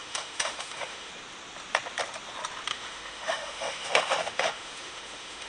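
Scattered light clicks and taps of a tape measure being handled and wrapped around a steel reamer on a metal welding table, with a small cluster of them a little past the middle.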